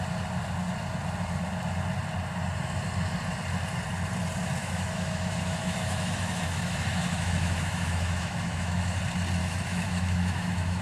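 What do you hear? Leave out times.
Kubota rice combine harvester's diesel engine running steadily while cutting, a deep even hum.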